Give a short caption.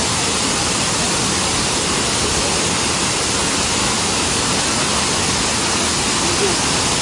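Wide waterfall pouring down a stepped rock face into a pool: a steady, even rush of falling water.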